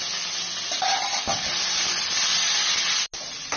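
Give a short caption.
Spice sauce sizzling and frying in a hot steel wok as it is poured in and stirred.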